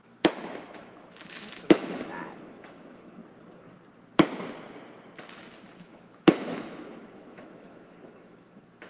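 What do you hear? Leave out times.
Fireworks going off.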